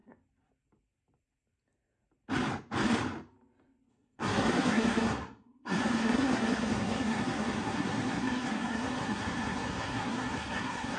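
Electric sewing machine started with its foot pedal: two short bursts, then another of about a second, then running steadily from about five and a half seconds in.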